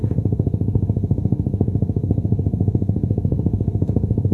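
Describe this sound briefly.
A steady low engine drone.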